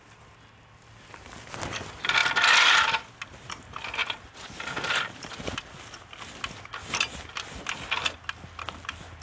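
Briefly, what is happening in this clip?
Aluminium floor jack being positioned under a car and worked by its handle: clicks, knocks and scraping of metal on pavement.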